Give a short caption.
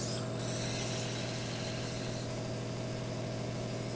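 Nebulizer compressor running with a steady electric hum.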